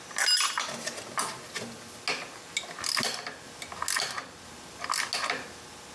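Socket ratchet clicking in about six short bursts, roughly a second apart, as the handle is swung back between strokes. It is turning an end-cap oil filter wrench to give a new oil filter its last three-quarter turn of tightening.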